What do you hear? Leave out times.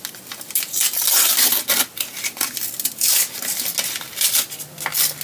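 Chocolate bar wrapper being torn open and crinkled by hand.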